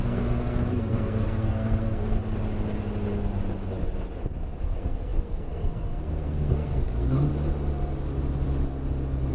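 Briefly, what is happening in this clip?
Benelli TRK 502's parallel-twin engine pulling along a winding road. The revs rise and fall as it works through the gears.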